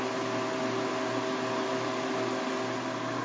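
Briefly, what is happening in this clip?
Steady hum of reef aquarium equipment, pumps and powerheads running, with a fixed set of droning tones over a water-like hiss.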